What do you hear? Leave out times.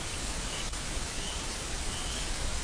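Loud, steady hiss of static from a nest camera's microphone, with faint short high chirps now and then.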